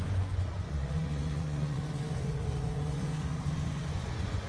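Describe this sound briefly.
Snowmobile engine running under way, its pitch rising and falling with the throttle.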